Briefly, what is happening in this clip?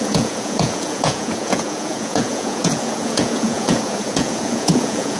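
Hand digging of gravel at the base of a creek bank.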